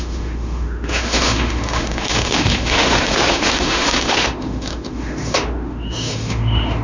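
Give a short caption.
Plastic packaging crinkling and rustling as it is handled, in three long bouts.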